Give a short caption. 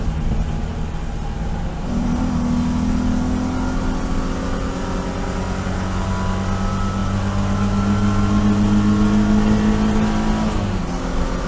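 BMW E46 race car's 3.0-litre straight-six engine heard from inside the cockpit at racing speed.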